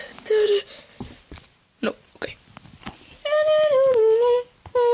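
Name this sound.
human voice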